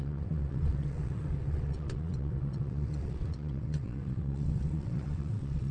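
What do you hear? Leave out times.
Car engine and tyre noise heard from inside the cabin while driving.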